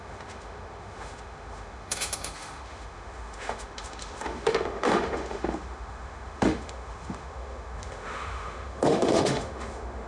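Metal tools and parts clanking and knocking: four separate knocks a couple of seconds apart, the loudest near the end, the first with a brief high metallic ring.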